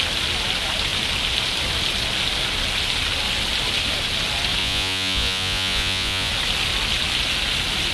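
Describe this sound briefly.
Water falling in a curtain of thin streams from an overhead steel pipe fountain, an even, steady hiss like heavy rain.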